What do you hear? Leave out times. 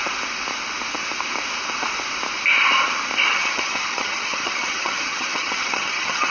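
Steady hiss of background noise in a lecture recording.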